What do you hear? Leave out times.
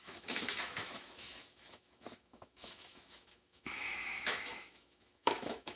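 Irregular clicking and crinkling of a toy's cardboard-and-plastic display box as a hand handles the plush toy inside it.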